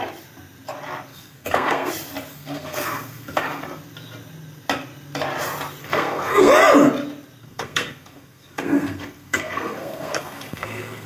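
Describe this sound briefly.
A metal spoon stirring and scraping halwa in an aluminium pot, knocking against the pot's sides in quick strokes.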